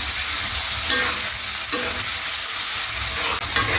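Tiger prawns sizzling in oily masala in an aluminium karahi, the spice paste cooked down until the oil has risen to the top. A metal spatula stirs and scrapes the pan at times.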